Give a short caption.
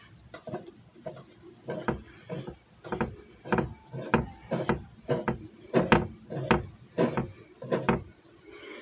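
Handling noise: short clicks and knocks of things being picked up and set down on a table.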